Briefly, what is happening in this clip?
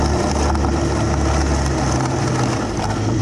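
DIY electric snowmobile with an ME1115 motor pulling away and riding over snow.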